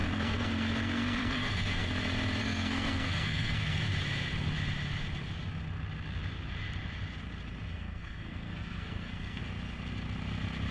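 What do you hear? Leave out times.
2008 Yamaha YZ450F's four-stroke single-cylinder engine heard from on board, its pitch climbing and dropping again and again as the rider works the throttle along the trail.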